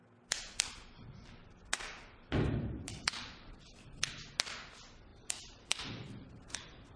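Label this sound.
knocks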